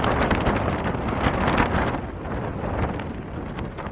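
A gust of wind buffeting a Hilleberg Soulo tent, heard from inside, the fabric rustling and shaking. It is strongest over the first couple of seconds and dies away toward the end.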